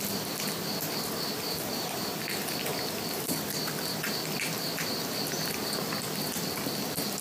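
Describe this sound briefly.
A kitten chewing a chunk of wet canned cat food from a plate.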